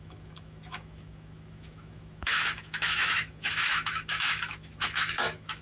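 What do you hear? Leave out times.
Handling noise at an open PC case: a few faint clicks.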